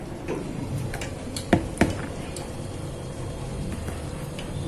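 Cooked rice being pushed by hand off a plate into a kadai: faint scattered clicks and light taps, with a couple of sharper ones about two seconds in and one near the end.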